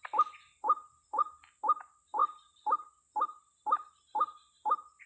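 White-breasted waterhen (ruak-ruak) calling: a short, sharp note repeated evenly about twice a second, stopping about four and a half seconds in.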